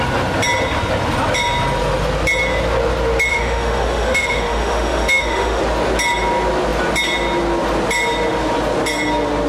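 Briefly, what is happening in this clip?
GE 44-ton diesel locomotive pulling passenger coaches into a station.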